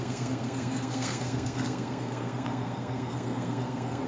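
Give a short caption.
Hands working in a bucket of water and emptying plastic coral bags into it: light splashing and sloshing with small handling clicks, over a steady low equipment hum.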